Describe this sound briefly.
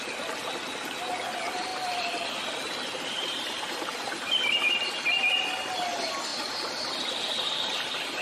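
Steady rush of water from a small waterfall, with tropical forest birds calling and singing over it.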